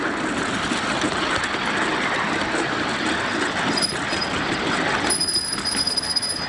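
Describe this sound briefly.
Wheels of a 7.5-inch gauge ride-on live steam train rolling along the track under the caboose: a steady rumble and rattle with scattered clicks from the rail joints. Late on, a thin high squeal comes and goes.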